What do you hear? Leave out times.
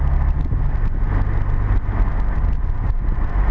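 Ford F-150 pickup driving on a paved road, heard from inside the cab: a steady low rumble of engine and tyres, with frequent small knocks and rattles.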